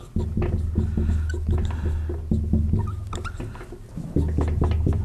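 Dry-erase marker squeaking and tapping across a whiteboard in short, irregular strokes as a word is written out.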